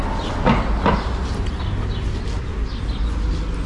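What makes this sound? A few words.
car horn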